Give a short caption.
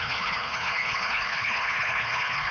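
Sound decoder in a model GE U25B diesel locomotive playing its engine start-up and running sound through the model's small speaker: a steady, thin, rattly diesel noise with no deep bass.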